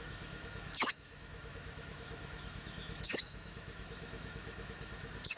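Mountain white-eye giving three loud, sharp single calls about two seconds apart. Each call is a quick downward whistle with a hard, click-like start.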